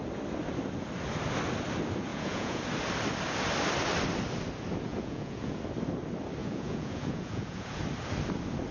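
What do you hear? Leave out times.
Rough sea waves breaking and surging against a concrete pier wall, with wind buffeting the microphone.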